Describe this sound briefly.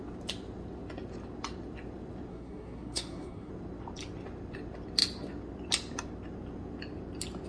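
A person eating close to the microphone: quiet chewing of rice and sips from a spoon of clam soup, with a few small sharp clicks and taps scattered through, over a steady low hum.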